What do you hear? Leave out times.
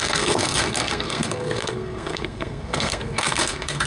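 Crinkly rustling of craft materials being handled by hand, in several irregular bursts.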